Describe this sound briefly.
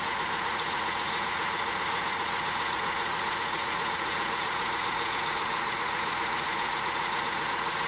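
Pump truck's 600 HP John Deere diesel engine running at a steady speed: an unchanging drone with a constant high hum over it.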